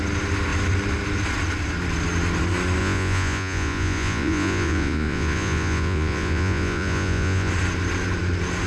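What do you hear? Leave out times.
Motorcycle engine running steadily at cruising speed with wind rushing over the microphone.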